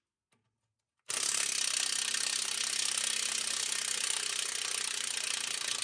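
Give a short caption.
Snap-on cordless impact wrench hammering out the 21 mm bolts that hold a 2006 Ford Explorer's rear knuckle to the lower control arm.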